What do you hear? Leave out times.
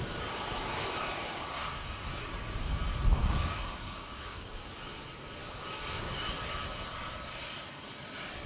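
Jet noise from a Boeing C-17 Globemaster III's four turbofan engines as it comes in to land and runs along the runway.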